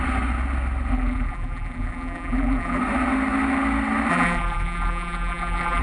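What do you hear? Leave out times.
Jet boat running at speed, its engine a loud steady drone over the rush of wake water and wind.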